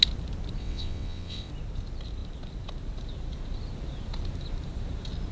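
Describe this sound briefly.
Wood pigeon pecking seed from a plastic feeder dish: scattered light clicks.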